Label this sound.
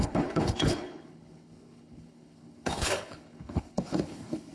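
knocking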